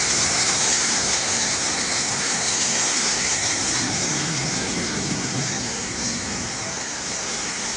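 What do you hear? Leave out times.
Steady rushing of fast-flowing brown floodwater pouring across a road, slowly fading.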